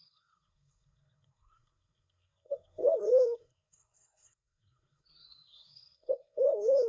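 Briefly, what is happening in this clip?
Sulawesi black pigeon (Turacoena manadensis) calling.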